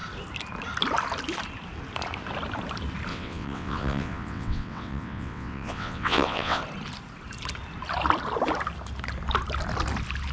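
Kayak paddle strokes dipping and splashing in shallow river water, irregular splashes over the trickle of water moving past the hull against a light current.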